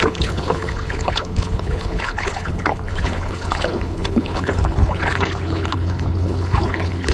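Sea kayak being paddled on calm water: irregular splashes and drips from the paddle blades and water against the hull. A steady low hum runs underneath.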